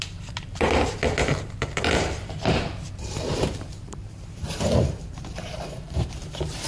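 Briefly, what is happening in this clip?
Painted wooden cabinet-door rails and stiles being pushed together by hand and set down on a wooden floor during a dry fit: scraping and rubbing of wood on wood.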